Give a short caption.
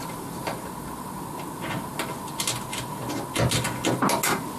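Stanley knife cutting through a wooden cocktail stick on a tabletop: a few faint clicks.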